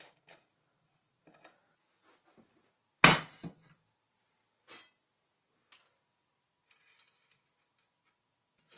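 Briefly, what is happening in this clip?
Precision screwdriver driving small machine screws into aluminium extrusion joining plates: scattered light metallic clicks and short runs of quick ticking as the screws are turned.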